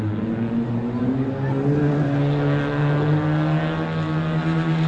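Banger cars' engines running and revving unevenly, with the pitch rising and easing off gently.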